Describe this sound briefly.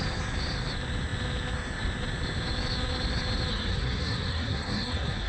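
Electric motor and propeller of a Hobbyking Breeze RC FPV plane whining steadily in flight, its high pitch wavering slightly with the throttle, heard through the onboard camera under heavy wind rush on the microphone.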